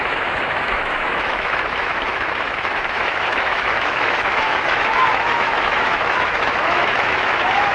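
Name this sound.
audience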